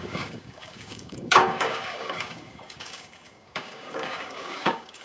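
Long-handled metal ladle stirring chunks of meat in thick masala in a large metal pot: wet scraping with sharp knocks of the ladle against the pot, the loudest about one and a half seconds in, with two more near four and five seconds.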